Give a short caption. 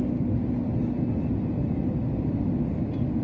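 Jet airliner cabin noise during the approach descent: steady engine and airflow noise with a low hum, heard from a window seat beside the engine.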